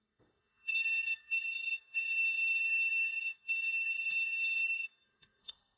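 Fujitsu Ergo Pro x453 PC's system beeper sounding its power-on beep code: two short beeps followed by two long beeps on one high steady tone. With the RAM removed, this is the no-memory beep code, a sign that the CPU is running.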